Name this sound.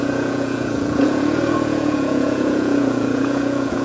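motorcycle engine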